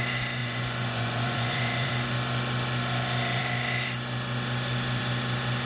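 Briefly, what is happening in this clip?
Belt grinder running steadily, its electric motor humming under the hiss of the moving belt.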